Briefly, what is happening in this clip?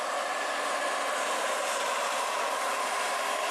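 Scale model Agusta A-109 helicopter with a PHT3 turbine engine flying past.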